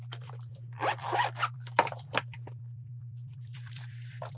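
Zipper of a soft tool case being pulled open in a few quick strokes, then two sharp clicks and a soft rustle as the tools inside are handled. A steady low electrical hum runs underneath.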